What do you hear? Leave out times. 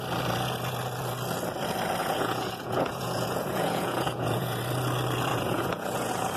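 Scroll saw running steadily with a low hum, its reciprocating blade cutting intricate inside fretwork cuts in walnut.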